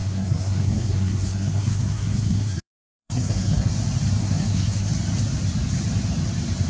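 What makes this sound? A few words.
ambient noise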